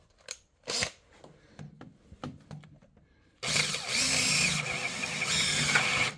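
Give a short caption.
Makita cordless drill boring through a sheet-metal panel with a larger bit, widening a pilot hole.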